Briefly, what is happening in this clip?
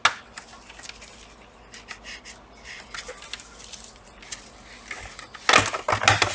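Plastic clips of a laptop's display bezel clicking and snapping as a thin pry tool works around the screen edge. Irregular sharp clicks come one by one.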